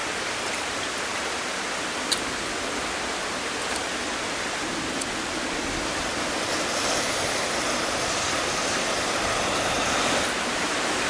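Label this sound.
ambient noise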